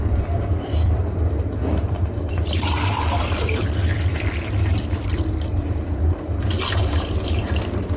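Water being poured into an aluminium pressure cooker over rice, heard in two faint spells, about three seconds in and again near seven seconds.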